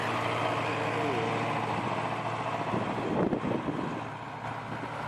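Zetor Proxima tractor's diesel engine running steadily under load, pulling a mounted reversible plough through the soil. The sound fades out near the end.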